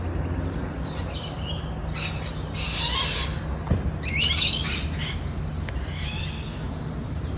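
Wild birds chirping and calling in several short bursts of high twittering, the loudest about two and four seconds in, over a steady low background hum.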